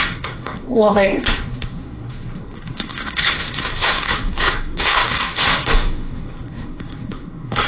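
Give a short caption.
Upper Deck hockey card pack wrappers being torn open and crinkled by hand, in irregular bursts of crackling with short pauses between them, along with the cards being handled.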